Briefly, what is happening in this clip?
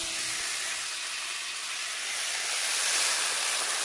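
Hot stir-fried beef chop steak sizzling as it is slid from the frying pan onto a plate.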